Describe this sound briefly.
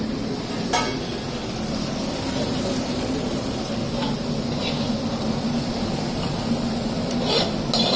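A metal spoon scraping and knocking against the inside of a metal pot as thick curry is scraped out into another pot.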